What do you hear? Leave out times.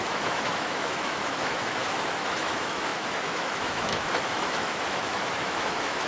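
Steady rain on the roof, an even hiss.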